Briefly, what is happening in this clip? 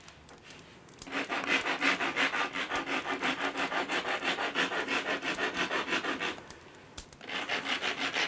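A hand tool working a wooden bow stave in rapid, steady back-and-forth strokes, a dry rasping sound.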